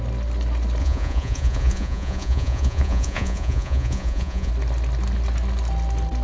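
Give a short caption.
Chilli paste sizzling as it fries in oil in a stainless steel wok, being cooked down until the oil separates.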